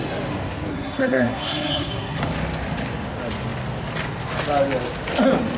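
Short, scattered bursts of voices over steady outdoor background noise, with a sharp knock at the start and the loudest voice burst near the end.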